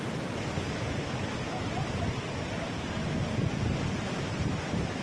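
Steady rushing noise with no breaks or distinct events.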